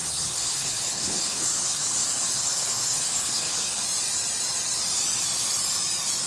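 Aerosol brake cleaner spraying in one long continuous hiss into a manual gearbox's clutch bellhousing, washing clutch dust off the release bearing and input shaft. It cuts off near the end, followed by a short click.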